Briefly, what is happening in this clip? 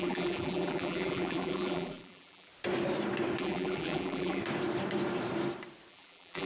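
Chalk writing on a blackboard: faint scratching and sharp little taps of the chalk in three stretches with short pauses between, over a steady low hum.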